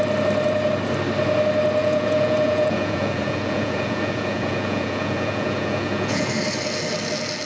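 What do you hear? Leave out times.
Metal lathe running steadily.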